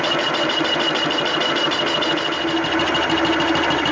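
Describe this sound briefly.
Large fly cutter on a milling machine taking a facing cut across a metal block: a steady, fast, even cutting rattle over the machine's steady whine.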